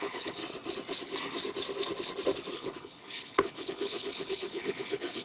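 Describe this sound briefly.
Blue colored pencil scratching back and forth on paper in rapid, even shading strokes, with a few brief pauses.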